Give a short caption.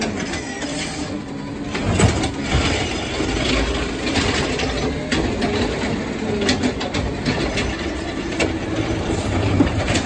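Garbage trucks working residential carts: diesel engines running as hydraulic lifting arms whine up and down, tipping wheeled carts, with scattered knocks of carts and lids.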